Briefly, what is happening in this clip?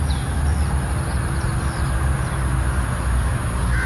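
Outdoor ambience of birds calling, many short calls scattered throughout, over a steady low rumble.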